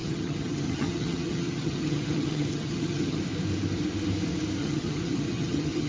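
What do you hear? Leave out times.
Crab pieces sizzling steadily in a stainless steel wok over a gas stove, with a constant low rumble beneath.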